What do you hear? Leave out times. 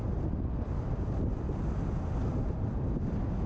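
Steady rumble of a car driving at speed, road and wind noise with wind buffeting the microphone.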